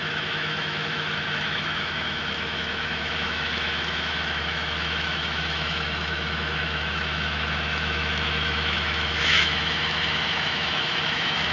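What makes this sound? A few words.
locomotive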